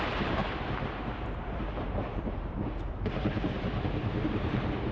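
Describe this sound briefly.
Fireworks fired from the top of a skyscraper: a continuous rumble and crackle with many sharp bangs and pops.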